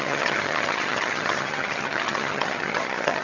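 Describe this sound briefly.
A large crowd applauding in a hall.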